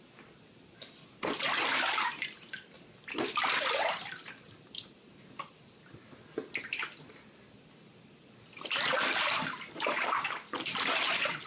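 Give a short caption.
A goose bathing in a bathtub of water.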